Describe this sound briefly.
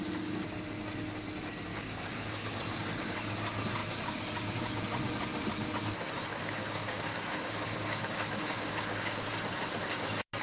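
Dishwasher tablet press and production line machinery running: a steady mechanical hum under a loud hiss.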